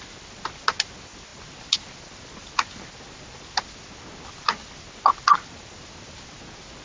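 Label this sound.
computer mouse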